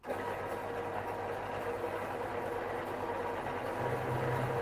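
Small 150 x 100 mm (4 x 6 inch) metal-cutting bandsaw switched on about a quarter second in and then running steadily with no work in it, its electric motor and blade making a steady hum.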